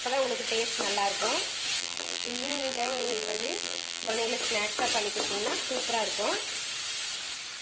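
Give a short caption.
Chopped onions and tomatoes sizzling in hot oil in a metal kadai, stirred with a metal spoon. The spoon scrapes and squeaks against the pan in repeated bouts over a steady sizzle.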